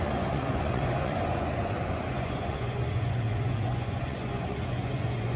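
Heavy diesel mining machinery, a Cat hydraulic mining excavator and haul truck, running steadily with a constant low hum.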